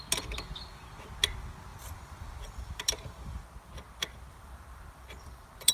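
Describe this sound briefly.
Wrench and pliers clicking against the metal fitting of a new well pump pressure switch as it is turned tighter onto the pipe riser: scattered sharp, irregular metallic clicks over a low rumble.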